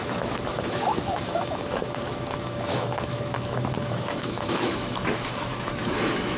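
Maltese mother dog licking her newborn puppy clean: a run of quick wet licking and smacking clicks, with a few tiny squeaks about a second in.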